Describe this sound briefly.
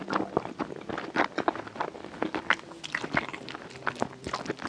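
Close-up eating sounds of Moroccan rfissa eaten by hand: wet chewing and smacking, and fingers working through the soft, saucy bread, lentils and chicken. The clicks and smacks are irregular and continuous.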